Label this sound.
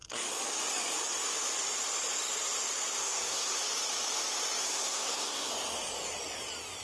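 power drill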